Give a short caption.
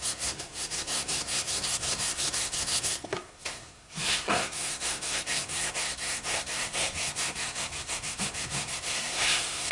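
Hand sanding along the oak edges of a wooden tray with sandpaper, in rhythmic back-and-forth rasping strokes.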